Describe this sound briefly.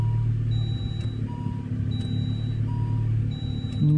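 Saab 9-3 convertible's dashboard warning chime sounding bing-bong again and again over the steady hum of the idling engine, a sign that the electric soft top has stopped part way and failed to complete its cycle.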